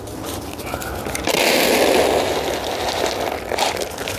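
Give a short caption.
Rabbit pellets poured from a plastic scoop into a feed bowl.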